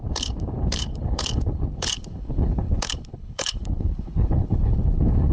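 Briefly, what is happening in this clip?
RWA 1911 Knight Hawk airsoft pistol running on CO2 firing single shots, about eight sharp cracks at uneven intervals, over a steady low rumble.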